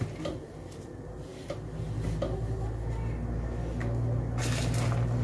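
A spoon scrapes and clinks against a plastic basin and small glass bowls as spices are stirred into a garlic pickle mix. There are a few light clicks early on and louder scrapes about four and a half seconds in and again near the end, over a steady low hum.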